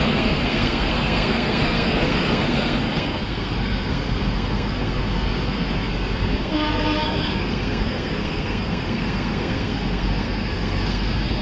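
Steady railway-station noise, and about six and a half seconds in, one short toot, under a second long, from the horn of a WAP-7 electric locomotive.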